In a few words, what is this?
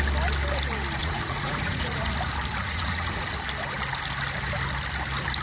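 creek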